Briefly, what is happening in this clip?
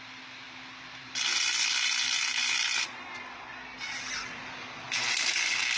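Arc welding with a stick electrode on the Chevy C2's steel bumper support brackets.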